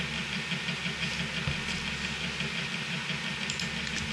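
A steady low hum of room tone, with a few faint clicks.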